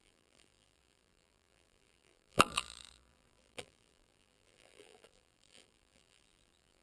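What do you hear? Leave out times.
Turf spade cutting sods from a peat bank.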